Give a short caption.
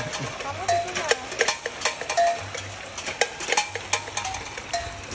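Metal chimes on a water-play installation ringing in short, irregular notes of several different pitches as water jets strike them. Spraying and splashing water runs underneath.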